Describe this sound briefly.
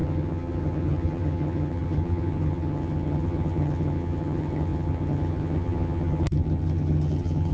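Fiat 126p's air-cooled two-cylinder engine running while the car is driven, heard from inside the cabin: a loud, steady drone.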